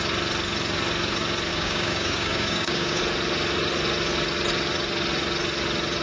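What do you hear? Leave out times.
V-Tex texture sprayer running steadily, its pump forcing the old fluid tube out of the housing: a constant machine drone with a steady hum.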